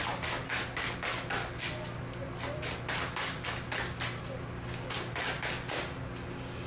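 A deck of tarot cards being shuffled by hand, a quick run of soft card slaps and flicks, about three to four a second, with one louder snap near the end.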